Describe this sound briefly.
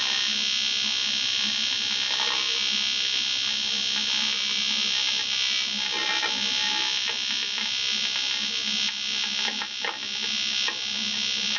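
AC TIG welding arc on thick 6061 aluminum from an Eastwood TIG 200 AC/DC: a loud, steady electrical buzz, with a few brief crackles as the weld goes on.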